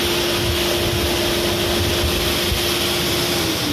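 A whirlpool bathtub's air blower motor for the bubble jets running with a steady whine and a rush of air, winding down in pitch near the end.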